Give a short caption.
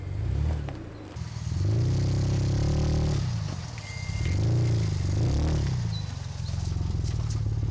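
Jeep Wrangler's engine working under load while rock crawling, revving up and easing off several times as the Jeep climbs over a rock.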